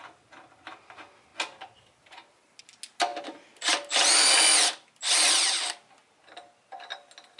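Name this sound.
power drill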